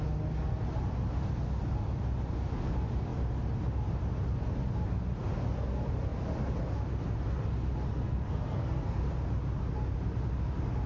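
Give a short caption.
Car engine idling steadily while stopped in traffic: a constant low hum with road and traffic noise around it.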